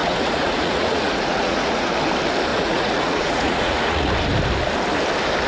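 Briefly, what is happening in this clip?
Steady rush of shallow river rapids.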